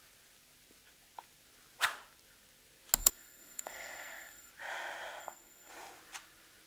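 Tabletop handling sounds: a faint click, a sharp click, then a loud sharp double click of small hard objects, followed by three short soft hissing noises.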